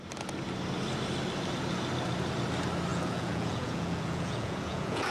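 A steady low motor hum, with a brief louder rush of noise about five seconds in.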